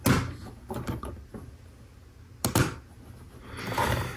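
Plastic Lego Technic pieces being handled and snapped together: a sharp click about a quarter second in, a quick double click near three seconds, and soft rustling of parts toward the end.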